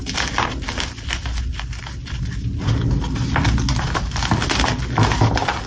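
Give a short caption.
Hands crushing and squeezing dry, crumbly blue-dyed gym chalk, with irregular dusty crunching and crackling as the chunks break into powder.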